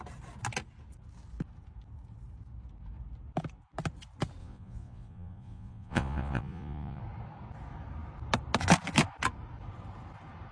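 A metal spoon and plastic dessert boxes clicking and tapping in short clusters as desserts are scooped and a lid is handled, over a low steady rumble inside a car.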